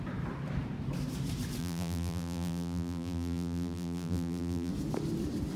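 Rapid, even rubbing of hands over clothing during a massage, several strokes a second, starting about a second in, over a steady low room hum.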